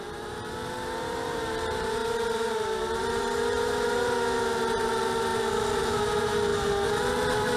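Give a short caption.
ZMR250 racing quadcopter's four Cobra 2204 brushless motors with 5-inch Gemfan props whining, heard from the onboard camera. The pitch rises and falls with the throttle.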